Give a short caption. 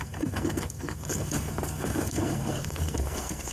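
Small plastic clicks and rattles, an irregular run of them, as the wiring-harness connectors and retaining clips of an Audi Q7's MMI console control unit are handled and pushed to release.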